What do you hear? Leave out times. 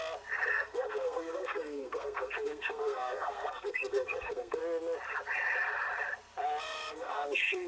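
Speech: a voice talking on without a break, thin and phone-like, as over a call line.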